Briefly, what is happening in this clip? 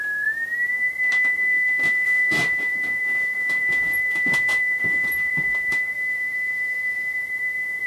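Sine-wave test tone from a signal generator played through a loudspeaker.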